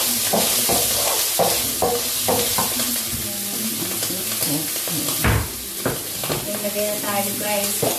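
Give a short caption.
Mushrooms sizzling in olive oil in a nonstick frying pan, stirred with a wooden spatula that scrapes and taps against the pan.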